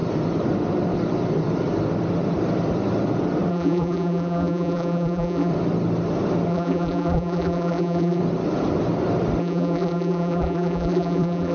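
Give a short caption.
Twin Yamaha 250 outboard motors running at a steady cruising speed, a constant engine drone with no change in pitch or level.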